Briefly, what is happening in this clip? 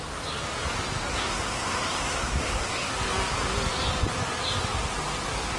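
Honeybees buzzing at a hive entrance, a steady hum of many bees flying in and out.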